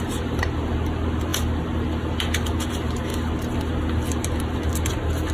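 Hands pressing and smoothing a glued paper butterfly onto a card on a cutting mat: faint paper rustling with a few light clicks and taps, the sharpest about two and a half seconds in, over a low steady hum.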